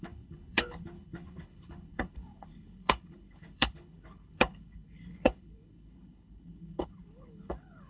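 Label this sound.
chopping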